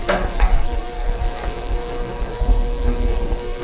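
A faint steady electrical hum, with a few soft knocks in the first second as a large wooden menorah is handled and set upside down on its stand.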